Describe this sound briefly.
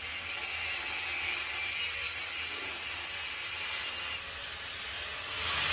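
Angle grinder with no safety guard grinding V-grooves into cracks in a wood stove's metal body, to prepare them for welding. A steady, loud, high grinding that changes briefly a few times.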